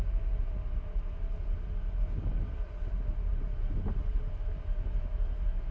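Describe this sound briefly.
Steady low rumble of a boat's engine, with wind buffeting the microphone.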